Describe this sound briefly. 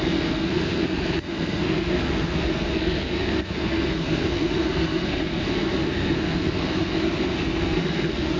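Jet airliner's engines running at taxi power, heard from inside the passenger cabin: a steady, loud hum and rush of noise that does not let up.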